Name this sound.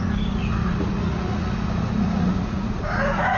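rooster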